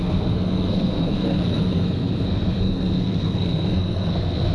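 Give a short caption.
Steady wind and airflow noise of an engineless glider in flight, with a faint steady high tone over it.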